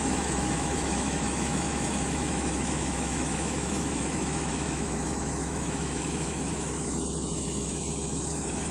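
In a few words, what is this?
combine harvester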